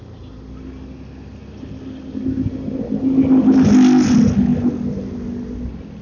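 Motor scooter engine running on the move, growing louder from about two seconds in. A rush of noise peaks about four seconds in, then eases.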